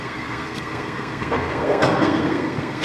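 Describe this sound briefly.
LeBlond Regal heavy-duty engine lathe's headstock running with a steady hum.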